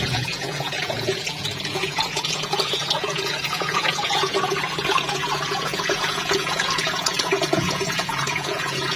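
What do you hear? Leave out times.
Water pouring steadily into a koi pond, splashing and gurgling at the surface, with a low steady hum underneath.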